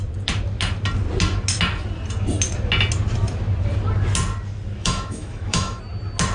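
Hand hammer blows on red-hot steel on a 357 lb Fisher anvil, each strike with a short metallic ring, while forging the eye of a hammer head. The blows come quickly, about three a second, in the first half, then slow to single strikes about two-thirds of a second apart.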